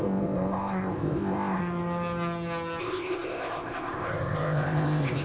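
An aircraft flying past, its loud engine drone sliding slowly down in pitch as it goes by.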